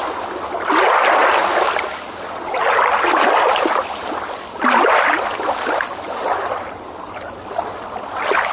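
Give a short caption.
Bird calls in abruptly changing sections.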